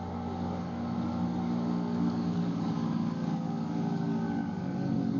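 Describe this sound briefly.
Diesel engine of a Hino truck pulling up a steep grade under load, growing louder as it comes closer.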